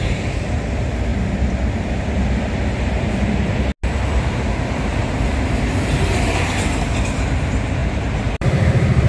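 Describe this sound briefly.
Lorry cab interior while driving on a busy urban motorway: the truck's diesel engine humming under steady road and tyre noise.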